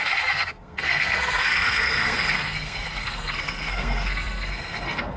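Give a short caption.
A round puck sharpening stone being rubbed along the steel edge of a hatchet head: gritty scraping strokes of stone on steel, in stretches broken by a few abrupt short breaks.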